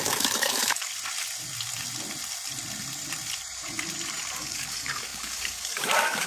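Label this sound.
water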